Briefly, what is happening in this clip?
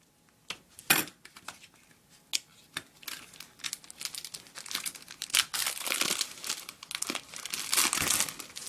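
Toy packaging being opened with scissors and torn off.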